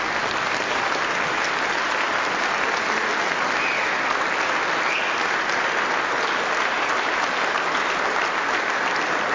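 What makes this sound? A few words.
crowd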